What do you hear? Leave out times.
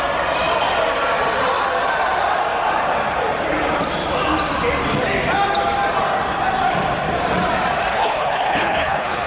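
Players shouting and calling to one another during a dodgeball rally, with dodgeballs bouncing and striking the hardwood floor in sharp knocks scattered through, all echoing in a gymnasium.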